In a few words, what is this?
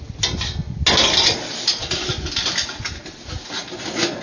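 metal smoker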